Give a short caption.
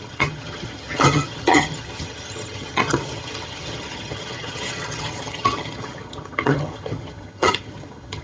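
Spoon stirring vegetables in a stainless steel pan, with irregular sharp clinks and knocks as the spoon and the pan's lid strike the metal.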